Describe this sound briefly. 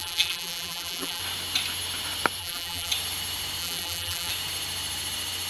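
Opened computer hard drive spinning its aluminium platter: a steady high whine over a low hum.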